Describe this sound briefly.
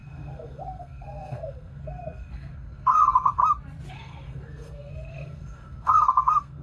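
Zebra dove (perkutut) singing.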